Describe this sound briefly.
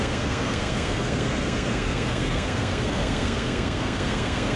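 Steady rush of turbulent water pouring out below a dam.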